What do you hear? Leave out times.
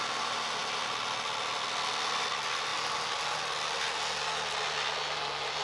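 Double E 1:20-scale RC road roller running its drum vibration function.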